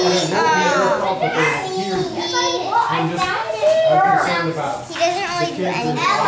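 Children's voices talking, with no other sound standing out.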